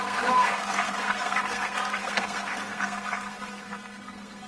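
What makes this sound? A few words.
applause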